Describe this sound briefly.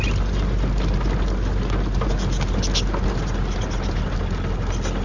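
Feet of a flock of wild budgerigars pattering and scratching on the car's bonnet and windscreen, with a few faint high chirps, heard from inside the car.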